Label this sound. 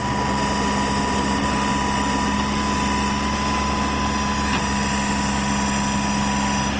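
tractor engine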